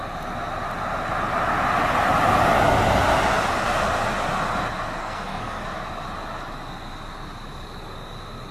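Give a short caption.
Fire apparatus passing on the road with engine and tyre noise that swells and fades.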